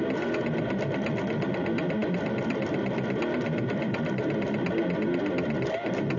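Distorted electric guitar playing fast, low brutal death metal riffing, with rapid, even picking and no break.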